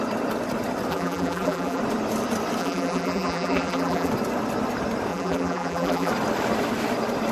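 Golf cart running, its motor giving a steady, unchanging hum with an even noise over it.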